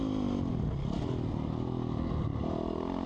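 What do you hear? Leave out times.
Motocross dirt bike engine heard from on board, repeatedly revving up in pitch and dropping off sharply as the rider throttles on and off and shifts through the gears.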